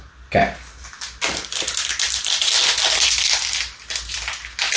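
Foil trading-card booster pack wrapper crinkling and crackling as it is handled, in two stretches with a short break about four seconds in. A soft thump comes about half a second in.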